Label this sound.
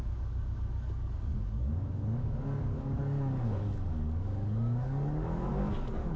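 car engine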